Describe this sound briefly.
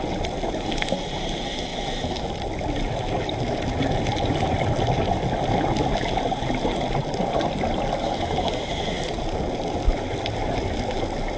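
Underwater sound picked up during a scuba dive: a steady, muffled watery rush that swells and eases slowly, with faint scattered clicks.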